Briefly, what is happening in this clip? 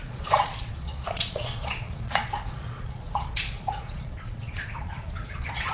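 Water running from a tap and splashing onto a plate of raw chicken pieces as they are rinsed by hand, with frequent small splashes and knocks.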